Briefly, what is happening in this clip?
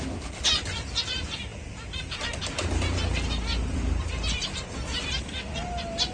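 A flock of aviary finches, zebra finches among them, calling in quick repeated chirps that come in waves. Wing flutters and a steady low rumble run beneath.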